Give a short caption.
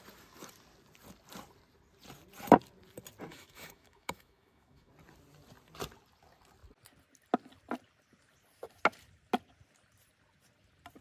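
Meat cleaver working a raw leg of mutton on a wooden cutting board: scattered knocks and taps of the blade on the board.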